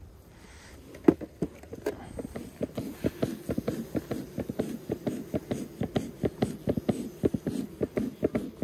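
Hive tool working the wooden frames of an open beehive: a rapid, irregular run of short knocks and scrapes, about four or five a second, starting about half a second in.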